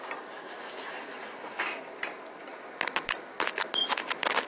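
Handling noise from a camera phone being picked up and set back up: a quick run of sharp clicks and taps starting about three seconds in, after a quiet stretch.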